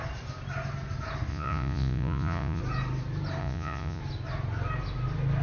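Birds calling with short, scattered chirps and clucks, over a steady low rumble.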